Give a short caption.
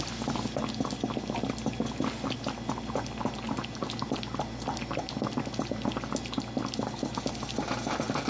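Thick onion and bell pepper gravy simmering around cube steaks in a pan, bubbling with a steady stream of small pops.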